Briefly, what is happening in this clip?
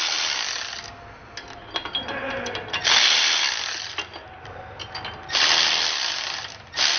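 Cordless electric ratchet with a 9/16-inch socket tightening the flange nuts of an axle clamp bracket.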